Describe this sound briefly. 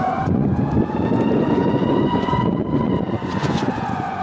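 Emergency vehicle siren wailing.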